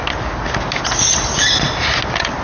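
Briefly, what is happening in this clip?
Young tawny owl giving two high, harsh begging calls.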